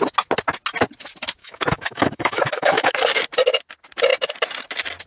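Rapid, irregular clicking and clattering of small metal parts (screws, nuts, washers and metal plates) being picked up and moved around on a workbench. Some knocks ring briefly.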